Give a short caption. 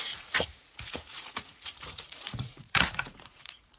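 Rustling and clicking handling noises close to a phone's microphone as small objects and a plush pouch are handled.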